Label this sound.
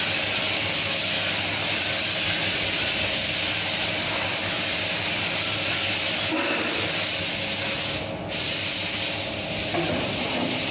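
spray gun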